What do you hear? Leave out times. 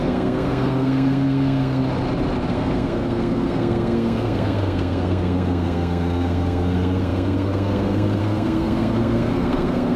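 Kart engine running continuously, its pitch rising and falling with the revs.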